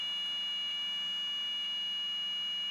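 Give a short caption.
Piper Seneca cockpit: the twin engines and propellers drone steadily under a loud, unbroken high-pitched tone.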